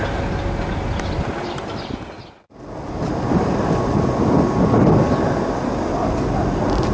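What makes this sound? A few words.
outdoor ambience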